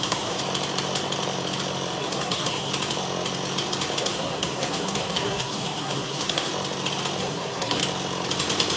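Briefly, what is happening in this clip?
Stihl two-stroke chainsaw idling steadily after being let off the throttle, with a few light clicks and knocks.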